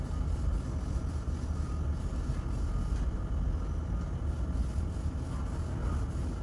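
A steady low machine rumble, with faint scratchy sounds over it.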